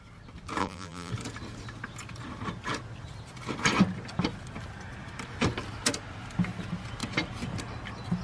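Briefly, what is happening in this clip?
Scattered clicks and knocks of a car alternator and its wiring connector being handled and worked loose in an engine bay, over a low steady background hum.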